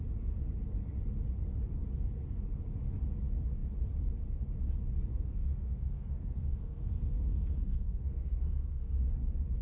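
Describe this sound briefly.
Steady low rumble of a V/Line passenger train running along the track, heard from inside the carriage.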